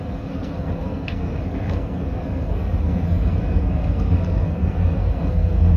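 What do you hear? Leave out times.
Fire in a closed wood stove burning a pair of socks.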